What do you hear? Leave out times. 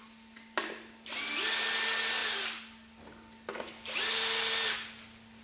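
Cordless drill backing screws out of a hoverboard's plastic cover.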